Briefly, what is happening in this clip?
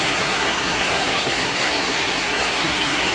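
Steady whir of ventilation fans in an indoor cannabis grow space.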